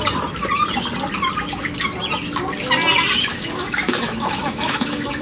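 Water running from a tap and splashing into a sink as a cleaned fish is rinsed by hand under the stream.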